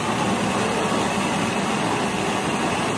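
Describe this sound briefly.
Steady hiss of a SuperGold 2000 mini thermal fogging machine's gas burner, running while its coil glows red during the warm-up before fogging.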